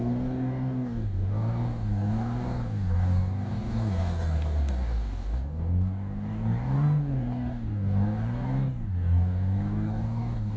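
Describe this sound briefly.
Cummins diesel engine of a pickup truck revving up and down over and over under load as the truck is driven through a muddy field.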